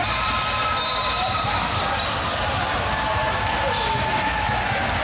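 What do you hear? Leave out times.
Basketball being dribbled on an indoor court amid the steady chatter of many voices echoing in a large hall.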